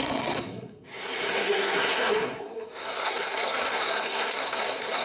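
Workshop tool noise: rough rasping in two short stretches, then a steadier run with a hum of several held tones.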